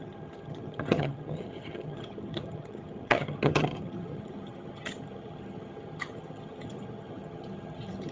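Hands working raw chicken flesh and skin off the carcass in deboning a whole chicken: soft wet handling noise with a few short sharp clicks, the loudest pair about three seconds in.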